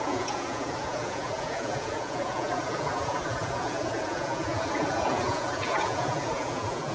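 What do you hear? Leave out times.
Axial SCX6 Honcho RC crawler working over rocks in a shallow creek: the small electric motor and drivetrain whir over the steady rush of flowing water.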